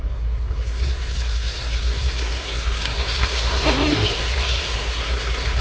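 Seasoned fish going into hot oil in a frying pan: the oil starts sizzling about a second in and keeps up a steady, loud sizzle as the fish fries.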